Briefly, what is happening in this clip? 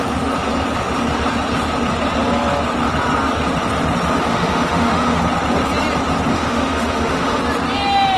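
Large diesel bus engines running.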